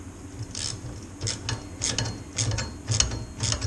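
Ratchet wrench clicking in short back-and-forth strokes, two or three a second, as a bolt on the trailer's fender bracket is tightened.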